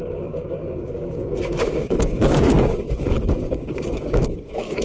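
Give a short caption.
Car cabin road and engine noise.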